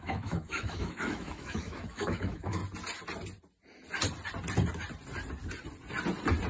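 Dog sounds mixed with scattered short knocks, broken by a brief silence a little under three and a half seconds in.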